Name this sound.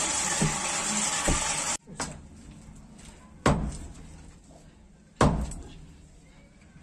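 hammer on anvil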